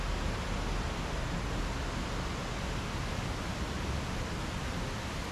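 Wide river's white-water rapids and falls rushing, a loud steady roar of water.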